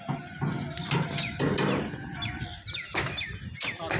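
Sharp knocks and clanks of site work, several in quick succession about a second in and two more near the end, over a low steady engine running; a few short high squeaks between them.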